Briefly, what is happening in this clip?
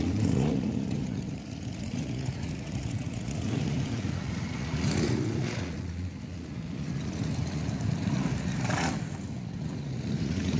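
A parade of large touring and cruiser motorcycles riding past one after another. Their engines run in a continuous low drone that swells and fades as each bike goes by.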